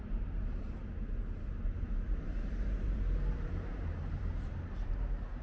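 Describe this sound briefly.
Steady low rumble of outdoor city-street ambience, with no distinct events standing out.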